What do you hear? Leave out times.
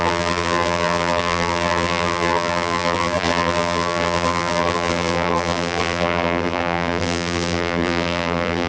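Airless paint sprayer spraying pre-catalyzed lacquer: a steady hiss from the spray gun that breaks off briefly a few times, over a steady mechanical hum.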